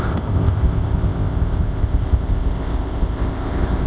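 Motorcycle cruising on a highway, heard from the rider's position: a steady, loud rush of wind on the microphone mixed with engine and road noise.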